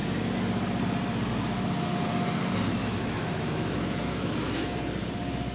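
Catamaran's diesel engine running steadily under way, an even low drone with a thin steady whine above it.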